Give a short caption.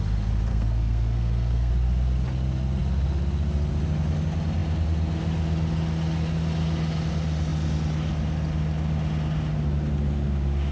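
Truck engine running at low revs, its pitch slowly rising and falling.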